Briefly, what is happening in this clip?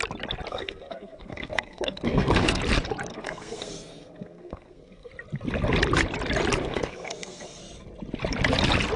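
Scuba diver breathing through a regulator, heard underwater: a hiss of air on each inhale.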